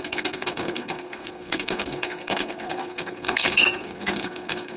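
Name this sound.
aluminium can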